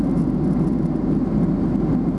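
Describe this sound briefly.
Steady drone of an airplane cabin in flight, the mixed engine and rushing-air noise heard from inside at a window seat.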